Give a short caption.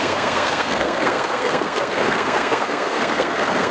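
Shallow rocky stream rushing over rapids.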